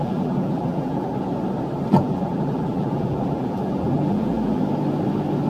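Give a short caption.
Opel Astra H OPC's turbo four-cylinder idling at a standstill.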